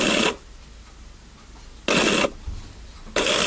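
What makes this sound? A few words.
servo motor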